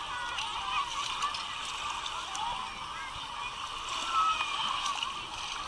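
Crowd of beachgoers, many voices chattering and calling out at once in an indistinct babble.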